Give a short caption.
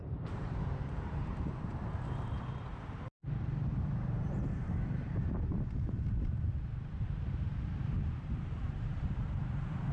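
Wind buffeting a bike-mounted action camera's microphone while riding, over steady city traffic noise.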